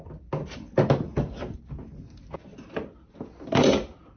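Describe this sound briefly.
A plastic bumper trim piece being pulled off a Ram TRX front bumper: a scatter of clicks and knocks as its rubbery clips are squeezed and worked loose.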